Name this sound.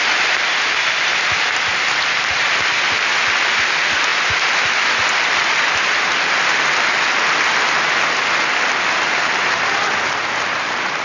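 crowd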